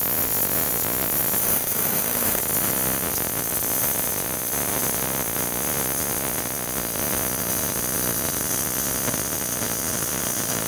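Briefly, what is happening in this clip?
MIG welding arc on solid (hard) wire, laying the root pass on a 5-inch steel pipe: a steady hiss that starts suddenly with the arc strike.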